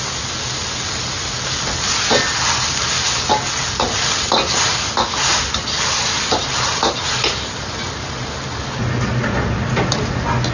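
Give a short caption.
Wok cooking on a gas range: a steady rush of burner and boiling water, food sizzling as it is stir-fried, and frequent sharp clacks of metal utensils against the wok.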